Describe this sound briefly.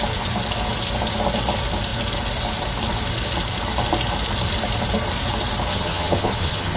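Kitchen faucet running steadily into a stainless steel sink, the stream splashing over a fountain pen and hands as the pen is rinsed clean of ink.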